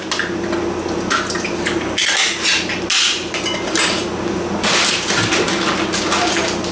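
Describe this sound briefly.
Irregular metallic clinks and clatters of a sardine tin and kitchen utensils being handled at a counter, over a faint steady hum.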